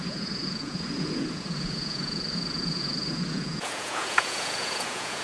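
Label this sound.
insect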